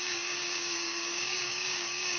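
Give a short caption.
Electric angle grinder with a sanding disc running steadily while sanding the curved edge of a wooden piece. Its motor whine sags slightly in pitch now and then as the disc is pressed into the wood, over a hiss of abrasive on wood.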